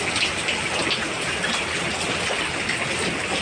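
A steady watery hiss with many small sharp pops: heavy rain on the tin roof mixed with gulgulas deep-frying in hot oil in an iron kadhai.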